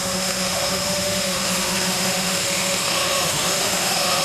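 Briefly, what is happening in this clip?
Quadcopter drone's electric motors and propellers spinning up.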